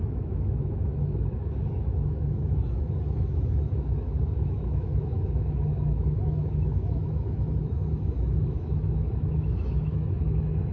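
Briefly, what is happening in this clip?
Steady low background rumble with a constant low hum, unchanging throughout.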